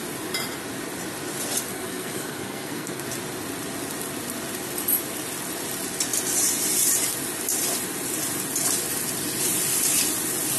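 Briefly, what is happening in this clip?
Metal slotted spatula scraping and stirring prawns in spice paste around a metal kadai over a steady sizzle of frying.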